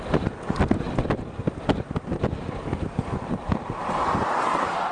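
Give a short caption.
Strong gusty wind buffeting the microphone, with irregular crackling thumps.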